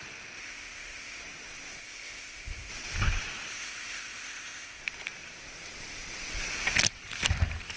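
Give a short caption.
Whitewater rapids rushing around a kayak, with heavy thuds and splashes as waves break over the bow and spray hits the camera.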